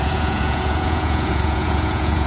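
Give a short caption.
Two diesel tractor engines running hard under load in a tractor tug-of-war, the tractors hitched back to back and pulling against each other.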